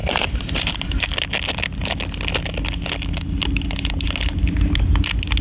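Plastic packaging crinkling and rustling in the hands: a dense stream of small crackles as a small zip bag holding a balancer lure is handled and opened.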